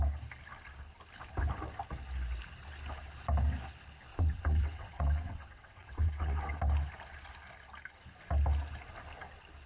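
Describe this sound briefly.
Wind-driven chop slapping against a small boat's hull.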